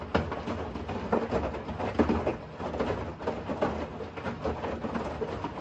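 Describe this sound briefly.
Bosch Series 6 i-dos front-loading washing machine drum turning in the wash phase, with wet laundry and water sloshing and knocking as it tumbles.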